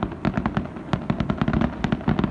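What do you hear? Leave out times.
Aerial fireworks display.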